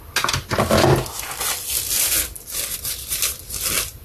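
A sharp knock about a second in, then a plastic packaging bag rustling and crinkling as it is handled and opened to take out a microphone stand.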